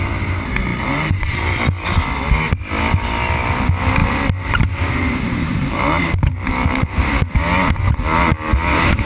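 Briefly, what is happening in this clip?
Motocross bike engine heard from the rider's helmet, revving up and down as it accelerates and backs off.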